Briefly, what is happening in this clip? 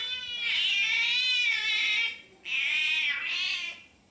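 Domestic cats meowing: four long, wavering meows in a row.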